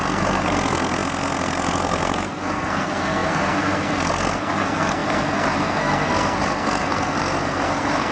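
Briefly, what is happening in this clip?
Late-1960s Fiat crawler bulldozer's engine running steadily just after starting.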